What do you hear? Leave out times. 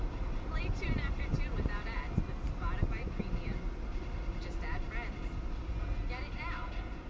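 Steady low rumble of a car's tyres and engine heard inside the cabin while driving, with intermittent indistinct voice-like sounds over it.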